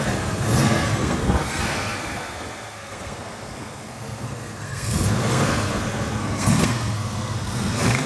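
Car engine in a rusted mid-1950s Chevrolet, idling and revved in about five short throttle blips that rise and fall back to idle. It is running cold, and the owner says it doesn't like running cold.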